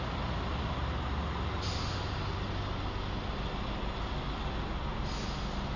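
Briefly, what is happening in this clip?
A semi truck's diesel engine idling steadily.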